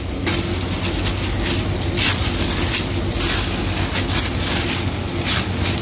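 Pizza dough being kneaded by a hand in a plastic glove on a countertop: irregular crinkling of the plastic and soft pressing strokes, a few each second, over a low steady hum.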